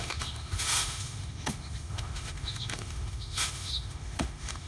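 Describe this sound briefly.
A long-handled digging tool with a metal blade chopping into dry, stony earth.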